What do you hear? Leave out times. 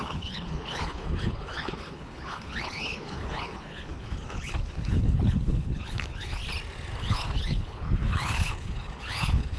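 ZD Racing Rocket DTK16 1/16 RC desert truck driving on asphalt. Its brushless motor gives short rising whines again and again as the throttle is blipped, over a gusty low rumble.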